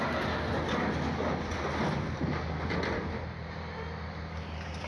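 Diesel engine of a scrap-handling grapple machine running steadily. For the first three seconds or so, sheet metal grinds and clanks several times as a scrapped bus panel is handled, then only the engine is heard.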